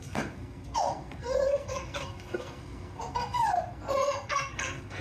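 A baby laughing in repeated short, high-pitched giggles with falling pitch. There is a single sharp knock just before the laughter begins.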